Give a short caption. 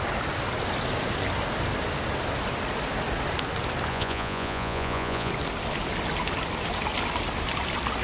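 Shallow woodland stream running over rocks and tree roots, a steady rushing of water.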